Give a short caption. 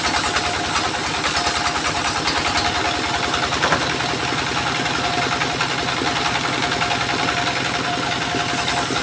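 Stationary diesel engine running steadily, driving a circular sawmill blade with a constant whine. In several stretches a high, hissing rasp joins in as the blade cuts lengthwise through waru (sea hibiscus) wood.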